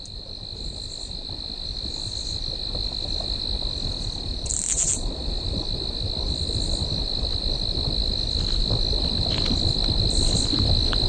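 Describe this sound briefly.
Night-time insect chorus.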